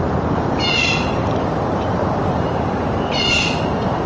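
A bird calling twice, about two and a half seconds apart, each call a short high-pitched note of about half a second, over faint outdoor background noise.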